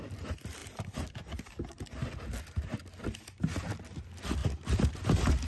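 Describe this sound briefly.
Tissue paper crinkling and rustling as hands handle it inside a cardboard shoebox, with irregular crackles and the odd knock of the box.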